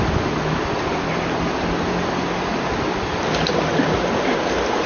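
Outdoor ambience: a steady, thin high-pitched insect drone over a soft even hiss, with a few light rustles of grass near the end.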